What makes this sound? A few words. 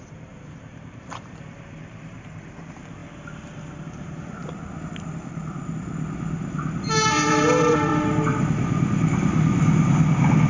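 train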